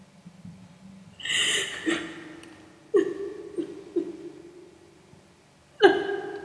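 A woman gasping and whimpering: a sharp gasp about a second in, then short pitched whimpers that fade, one about two and a half seconds in and another near the end.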